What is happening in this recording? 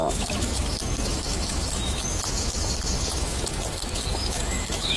Soundscapes > Nature
Geese Munching Grass (Bedgebury Forest)
📍 Bedgebury Pinetum & Forest, England 15.05.2025 12.51pm Recorded using a pair of DPA 4060s on Zoom F6